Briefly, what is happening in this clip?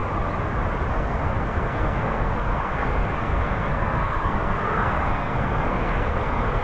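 Steady rumble and roar of an Airbus A350-941's twin Rolls-Royce Trent XWB turbofan engines during departure.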